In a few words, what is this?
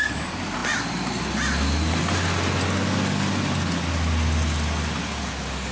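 garbage truck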